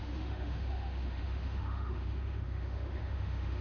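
Tractor diesel engine running steadily at low revs while driving through deep floodwater, with the churning and rushing of water pushed aside by the tractor.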